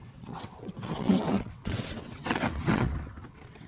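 Rustling and bumping handling noise in a few bursts as the boat's engine hatch is lifted open; the engine is not running.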